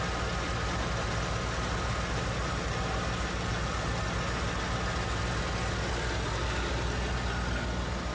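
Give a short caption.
1989 Dodge Ram 100's 5.2-litre V8 idling steadily.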